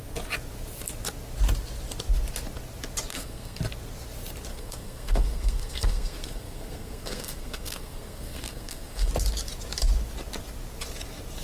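Trading cards being handled and sorted on a table: irregular light clicks and taps of card edges, with a few soft thumps.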